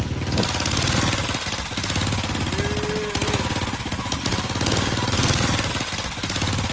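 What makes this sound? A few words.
small engine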